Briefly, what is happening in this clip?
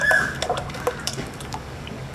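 Thick red mud slurry being poured from a plastic tub into a cloth strainer, with wet spattering and dripping.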